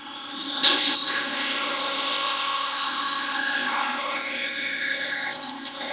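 Onefinity CNC router's spindle running with a steady whine while its small bit cuts into a cedar board. There is a sharp click about half a second in, and the sound of the cut changes about five and a half seconds in.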